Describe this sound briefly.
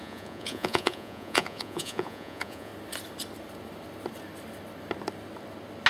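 Scattered light clicks and short scrapes of a small hand tool on metal pump parts as the old leather plunger cups are worked off the plunger ends of a piston pump.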